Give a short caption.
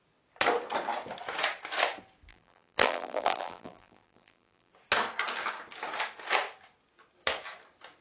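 Nerf blaster shots knocking down stacked plastic cups.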